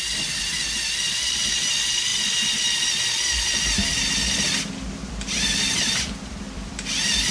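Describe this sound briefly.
Lego Technic electric motors whining as they drive a plastic gear train, powering the geared multi-wheeled vehicle up a steep ramp.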